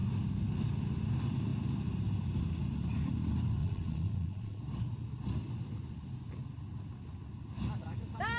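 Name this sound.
shouting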